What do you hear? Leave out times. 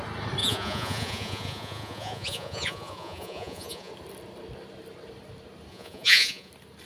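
A motorcycle passing on the road.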